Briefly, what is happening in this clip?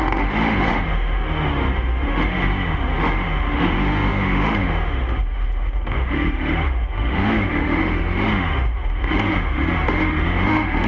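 Off-road motorcycle engine heard from on the bike, its pitch rising and falling again and again as the rider opens and closes the throttle, over a heavy low wind rumble and jolts on the mounted camera.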